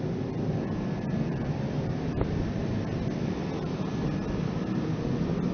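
Steady wind rumble and rolling noise on the microphone of a handlebar-mounted camera on a moving road bicycle.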